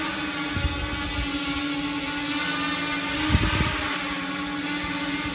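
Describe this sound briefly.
Small multirotor drone hovering: its electric motors and propellers make a steady whine with a slightly wavering pitch. Irregular low rumbles come and go on top of it.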